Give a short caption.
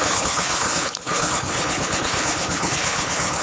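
Road roller's diesel engine running steadily with a fast, even knocking pulse as the drum rolls.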